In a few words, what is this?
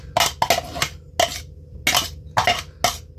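glass bowl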